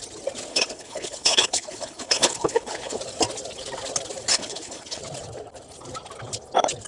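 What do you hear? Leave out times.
Tap water running into a kitchen sink while dishes are washed by hand, with frequent sharp clinks and clatters of steel utensils and bowls being handled and set down.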